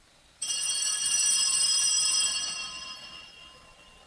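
A bright bell-like ringing of many high, steady tones sets in suddenly about half a second in, swells, then fades away over the next few seconds.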